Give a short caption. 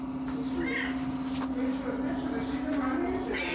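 Black-and-white domestic cat meowing.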